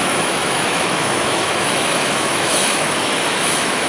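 Jet aircraft engines at an airport: a steady, even rushing noise with a high hiss on top, unchanging throughout.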